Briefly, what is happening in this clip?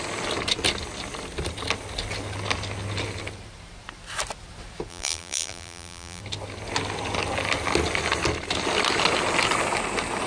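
OO-gauge model diesel shunter on a Hornby 0-4-0 chassis, with its wagons, running on the layout's track: a light rattling with many small clicks.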